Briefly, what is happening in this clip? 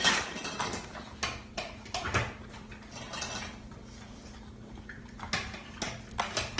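A dog nosing at a plastic puzzle feeder to get its food.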